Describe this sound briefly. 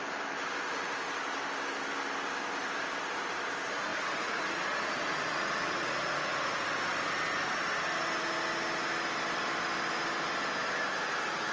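Volvo Penta D13 inline-six marine diesel engines running under test, loud in the engine room.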